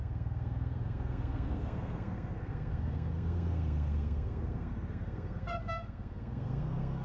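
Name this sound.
vehicle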